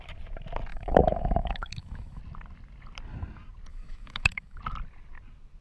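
Muffled water sloshing and gurgling around an action camera as it dips under the surface and comes back up, with scattered splashes and clicks. One sharp click comes about two-thirds of the way through, and the sound grows quieter near the end.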